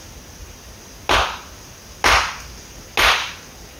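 Three sharp knocks about a second apart, each with a short ringing tail: a hammer striking rock.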